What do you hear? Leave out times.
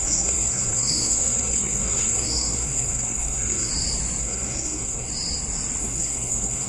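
Crickets calling at night: a steady high-pitched trill.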